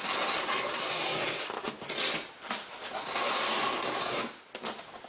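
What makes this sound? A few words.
knife cutting cardboard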